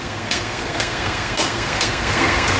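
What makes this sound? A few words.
blender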